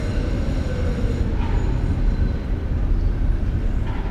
Brussels, Altitude 100
Sunday Morning, day without cars in Brussels, jus a tram, an ambulance abd thé belles front the Saint-Augustin Church. Dimanche matin, le 20 septembre, à lAltitude 100. Cest la journée sans voitures mais il y aura quand même une ambulance, un bus et un tram. Et la volée de cloches de léglise Saint-Augustin, bien entendu.
Vorst, Belgium, 20 September 2009, 10:37